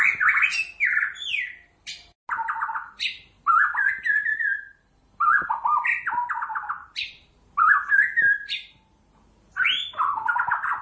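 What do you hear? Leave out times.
White-rumped shama singing: a long run of varied, rich whistled phrases and rapid repeated-note trills. Short gaps break it up.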